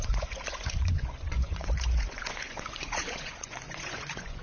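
Water splashing and trickling off a nylon mesh keep net as it is lifted from shallow water, with many small scattered drips and splashes.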